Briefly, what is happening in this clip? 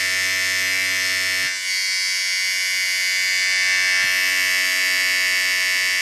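Steady electric buzz of a small handheld motor-driven vibrating device pressed against a smartphone to shake it as a vibration test source.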